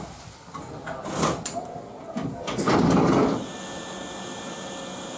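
Hankyu train's passenger doors opening at a station stop: a rush of air and sliding-door clatter, loudest about three seconds in, followed by a steady hum.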